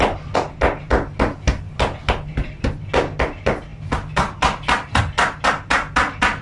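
Shoulder-tapping massage (kata-tataki): a therapist's hands slapping rhythmically on a man's shoulders and upper back, about three taps a second.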